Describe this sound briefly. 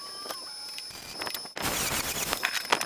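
A few sharp metal knocks as steel angle is worked on the frame.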